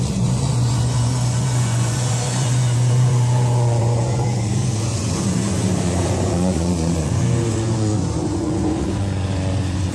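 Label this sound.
rally car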